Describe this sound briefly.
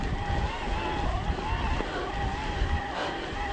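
Mountain bike rolling over a wet gravel track: tyre rumble and rattle, with wind on the camera microphone and a thin, wavering whine held steady throughout.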